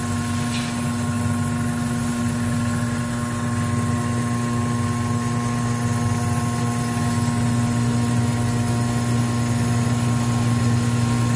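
Stainless-steel multi-functional powder grinder, the last machine of a ginger powder line, running with a loud, steady motor hum and whine that grows slowly louder.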